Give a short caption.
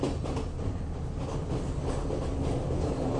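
A moving vehicle running steadily: a continuous low rumble with frequent irregular clicks and knocks.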